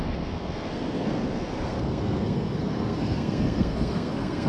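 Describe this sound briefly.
Whitewater rapid rushing and splashing around a kayak, with water and wind buffeting the microphone.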